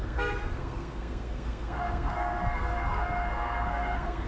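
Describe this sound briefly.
Emergency vehicle siren giving short whoops, each sweeping up and holding a steady high note, repeated in groups through the first two-thirds.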